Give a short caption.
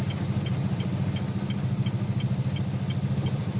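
Car engine idling, heard from inside the cabin as a steady low hum, in stop-and-go traffic during heavy rain, with a light, evenly spaced ticking throughout.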